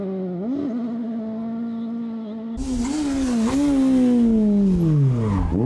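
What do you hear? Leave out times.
Suzuki Swift rally car driven flat out, its engine note climbing through the revs and dropping again over and over with gear changes and lifts. The passes are cut together, with sudden jumps in loudness where the shot changes.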